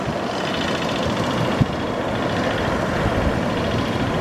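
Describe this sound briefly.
Wind buffeting the microphone over the steady wash of surf on a sandy beach, with a few sharp gusts.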